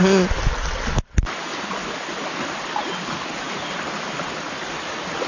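Fast, shallow river current running steadily over stones: an even rushing sound. A man's drawn-out voice trails off at the very start, and the sound drops out briefly a little over a second in.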